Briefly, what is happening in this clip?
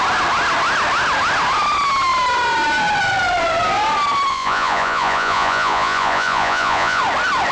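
Emergency-vehicle sirens sounding loudly, several at once: a fast yelp warble overlaps slow rising-and-falling wails.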